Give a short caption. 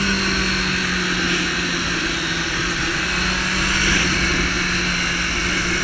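Sport motorcycle engine running under way.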